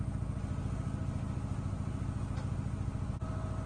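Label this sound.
boat engine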